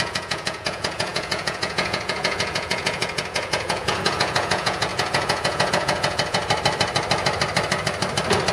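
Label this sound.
hydraulic breaker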